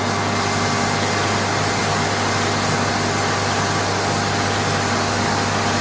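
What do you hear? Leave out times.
Aquarium filtration equipment running: a low steady hum with a few fixed tones above it and an even hiss.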